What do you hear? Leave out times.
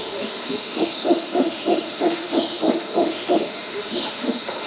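A large animal roaring.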